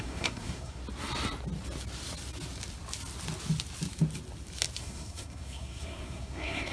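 A goat bleats once near the end, a short wavering call. Before it come faint scattered thuds and rustles in straw bedding.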